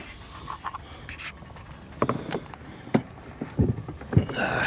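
Footsteps crunching and rustling through dry fallen leaves, a series of uneven steps starting a little under halfway in.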